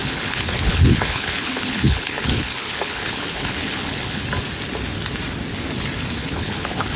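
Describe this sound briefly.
Chopped onions sizzling in oil in a small black kadhai, stirred with a flat spatula that scrapes and knocks against the pan now and then.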